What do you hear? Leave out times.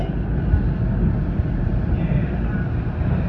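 Steady rumble of an NJ Transit commuter train running on the rails, heard from inside a passenger car.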